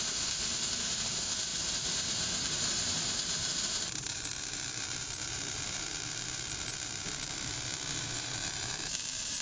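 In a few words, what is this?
welding arc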